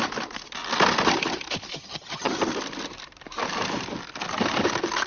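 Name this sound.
loom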